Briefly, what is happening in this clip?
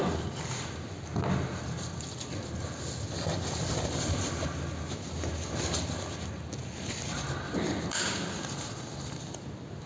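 Handling sounds as a wrist blood pressure monitor is set down and its batteries are unwrapped: three sharp knocks.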